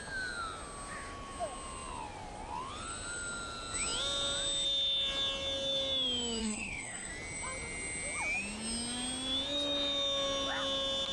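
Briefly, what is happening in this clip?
Polaris RC seaplane's electric motor and propeller whining in flight, the pitch sliding down and back up several times.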